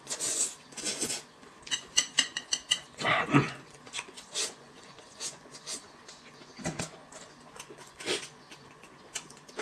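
A person eating noodles at close range: short, irregular slurps and chewing sounds, with a quick run of small clicks about one and a half seconds in.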